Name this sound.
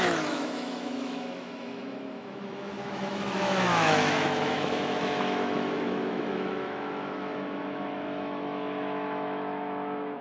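race car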